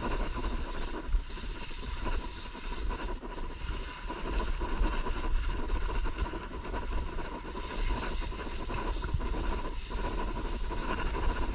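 Hand sanding the clear coat of a motorcycle fender with a maroon abrasive pad: a continuous scrubbing that rises and falls with the back-and-forth strokes. The sanding knocks down the rough texture that the metalflake leaves under the clear.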